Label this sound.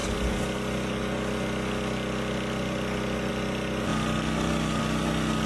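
engine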